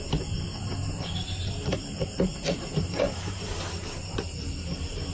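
Scattered faint clicks and taps as fabric and zipper tape are shifted and repositioned under a sewing machine's presser foot, with the machine not stitching. Underneath runs a steady faint high-pitched drone.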